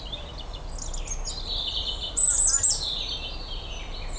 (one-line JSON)
{"title": "Schöneberger Südgelände, Berlin - afternoon park ambience", "date": "2019-04-20 17:30:00", "description": "art & nature park Schöneberger Südgelände, ambience on a warm Saturday afternoon in spring\n(Sony PCM D50, DPA4060)", "latitude": "52.46", "longitude": "13.36", "altitude": "47", "timezone": "Europe/Berlin"}